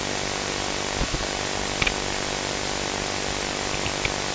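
Steady electrical hum and hiss of the recording's background noise, with a couple of soft thumps about a second in and a few faint clicks later on.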